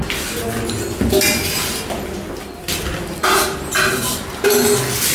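Steel dishes and serving vessels clinking and clattering during a meal: several sharp knocks, each with a brief metallic ring.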